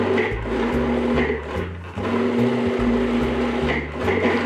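Food processor motor running in short pulses as it chops ripe avocado for a chunky guacamole. It stops briefly about two seconds in and again near the end, each time starting again.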